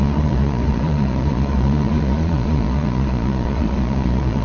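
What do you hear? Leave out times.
Cabin noise inside a Boeing 737-800 on the ground before takeoff: a steady low drone from its CFM56 engines at idle and the air conditioning, with a faint steady whine above it.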